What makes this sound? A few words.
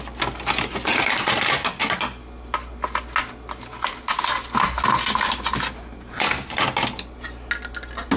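snow cone maker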